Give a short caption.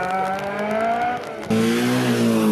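Rally car engines at full throttle: one car pulling away, its revs climbing and dropping at each gear change.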